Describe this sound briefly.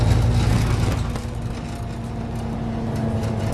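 Scania OmniCity double-decker bus heard from inside the cabin while under way: a steady low drone of engine and road noise.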